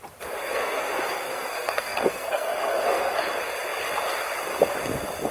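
Water hissing and rushing along the hull of a sailing yacht moving under sail at about 5 knots, with a few faint clicks and a sharper tick near the end.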